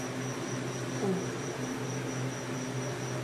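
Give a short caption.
Steady electrical hum with an even rushing noise and a faint constant high whine, from an electric appliance running in the room.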